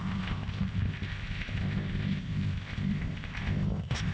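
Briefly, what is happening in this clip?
Mountain bike rolling along a dirt forest trail, heard through a handlebar-mounted action camera.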